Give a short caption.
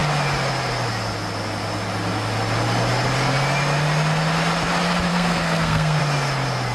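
Doosan Puma 2600SY CNC lathe spindle running during a turning pass, over a steady hiss of cutting; the spindle hum slides down, back up and down again in pitch as the spindle speed changes.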